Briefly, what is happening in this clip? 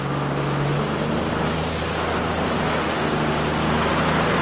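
Toyota LandCruiser 80 Series engine running at a steady low pitch as the truck wades through a creek crossing, with water splashing and surging around its wheels. Engine and splashing grow steadily louder as it approaches.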